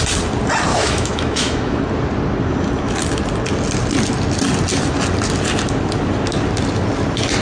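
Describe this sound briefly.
Bubble wrap crinkling and crackling in irregular bursts as hands fold and press it around a cardboard box, with a few louder crackles scattered through.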